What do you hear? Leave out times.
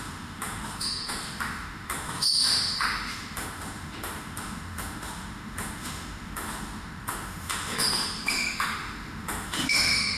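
Table tennis ball clicking off the paddles and table in several rallies, each hit a short bright ping.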